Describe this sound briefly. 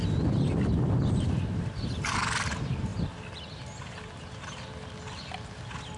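Horse cantering on arena sand, its hoofbeats dull and uneven.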